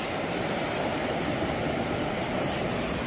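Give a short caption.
Steady wash of sea waves along a rocky shore: an even rushing noise with no distinct splashes or knocks.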